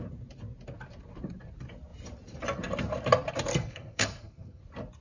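Scattered clicks and small plastic rattles of wiring-harness connectors being pulled off a pinball machine's CPU board and the board being handled. The clicking is busiest a few seconds in, with one sharp click just after.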